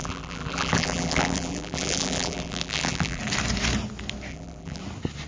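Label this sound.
plastic bag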